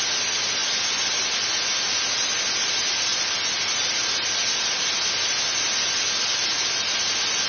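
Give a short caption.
Steady hiss with a faint, thin, high steady whine from the DA42's cockpit audio feed between radio calls, with no voices on the line.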